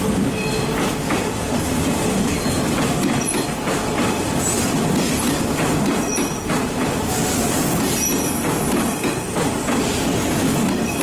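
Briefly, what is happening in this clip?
Electric commuter train moving along the platform with steady running noise and a faint whine.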